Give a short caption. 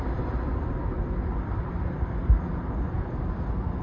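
Steady low rumble of idling vehicles in the street.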